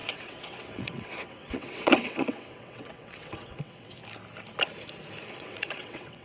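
A whole raw turkey being handled in a plastic storage tub: scattered knocks, rustles and soft thumps of plastic and meat, the loudest cluster about one and a half seconds in.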